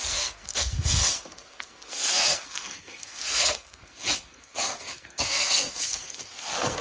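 Broom sweeping sawdust off a freshly sawn eastern red cedar slab: repeated brisk swishes of the bristles on the wood, about one a second, with a few low thuds.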